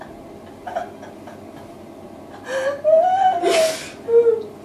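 Women laughing: quiet breathing at first, then about three seconds in a breathy gasp, a high drawn-out laugh that rises and falls, a loud breathy gasp and a short squeak.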